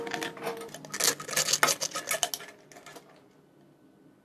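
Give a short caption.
A plastic fuel tank is handled while new rubber fuel line is fed through its port: faint scraping and clicking.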